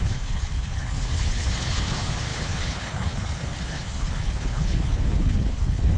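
Surf washing in over a shallow rocky reef, with one wash swelling about one and a half to two and a half seconds in, and wind buffeting the microphone with a steady low rumble.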